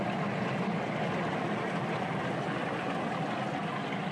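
Steady bubbling and running water from an aerated live-fish tank.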